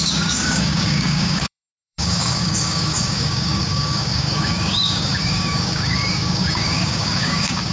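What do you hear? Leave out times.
Short, high-pitched chirps and squeaks in quick clusters, some falling in pitch, over a steady high insect drone.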